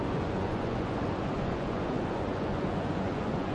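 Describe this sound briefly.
Mountain waterfall cascading over rocks into a stony stream: a steady, dense rushing of falling water that starts abruptly a moment in.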